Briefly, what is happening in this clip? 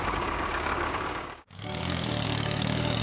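Tractor engine running steadily.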